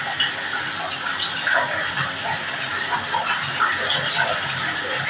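Bath tap running, water pouring into the bathtub in a steady gush.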